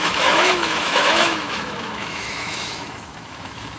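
Forge blower whining, its pitch rising and falling about every 0.6 s with a rush of air, then stopping about one and a half seconds in.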